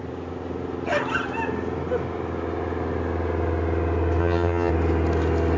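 Aircraft engine drone overhead, growing steadily louder as the plane approaches. A few brief high-pitched squeaks sound about half a second in.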